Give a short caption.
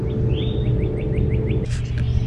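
Small birds chirping.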